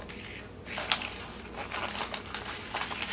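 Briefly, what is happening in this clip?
Clear plastic tube and rolled diamond-painting canvas crinkling and rustling in irregular bursts as the canvas is slid out by hand and unrolled.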